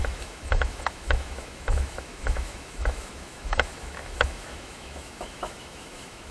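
Footsteps on a hard path at an even walking pace, each step a sharp tap with a low thump, about one and a half a second, stopping about four and a half seconds in.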